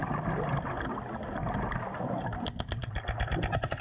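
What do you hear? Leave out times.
BR45 45-lb hydraulic jackhammer hammering rapidly underwater, chipping concrete, heard through the water.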